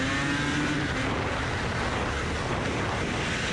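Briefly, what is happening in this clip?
Rupp Nitro snowmobile's two-stroke engine heard onboard at racing speed.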